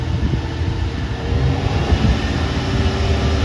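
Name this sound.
diesel train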